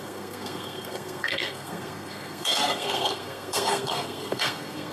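Whole spices sizzling gently in hot mustard oil in a metal kadai during the tempering (phoron) stage, with a spatula scraping and clinking against the pan about four times as they are stirred.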